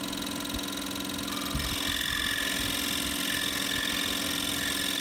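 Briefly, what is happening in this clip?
Benchtop scroll saw running steadily, its fine blade cutting through a wood board.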